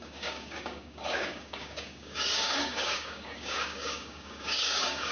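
A metal spoon stirring thick curry masala paste in a stainless steel pot, scraping against the pot in about four strokes.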